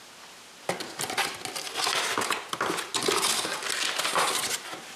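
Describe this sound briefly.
Plastic wrapping and cardboard packing crinkling and rustling as a coffee maker is unpacked from its box, with a few sharp knocks.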